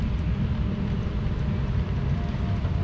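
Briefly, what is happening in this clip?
Wind buffeting the microphone as a steady low rumble over faint street ambience.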